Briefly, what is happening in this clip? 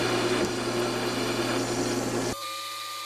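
Benchtop metal lathe running with a cutting tool taking a cut in a spinning metal workpiece: a steady motor hum under dense scraping cutting noise.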